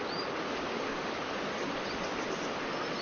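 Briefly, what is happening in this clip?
Steady rush of a river running, with about ten brief, faint high-pitched calls of small birds scattered through it.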